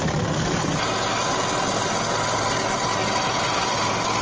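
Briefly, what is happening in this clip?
Gmade GS02F Buffalo radio-controlled scale truck driving off-road, its electric motor and gear drive whining steadily.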